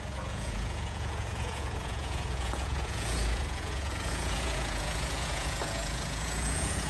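Mitsubishi Strada pickup's engine running as the truck pulls off and drives past close by, with tyre noise; the sound swells a little as it passes.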